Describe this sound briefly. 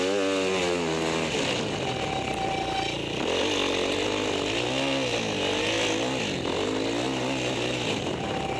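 Enduro motorcycle engine under way, revving up and down over and over.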